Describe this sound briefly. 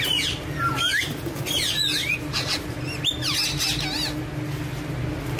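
Alexandrine parakeets calling: many short rising whistles, chirps and squawks, with sharp clicks and crackles of their beaks working a twig.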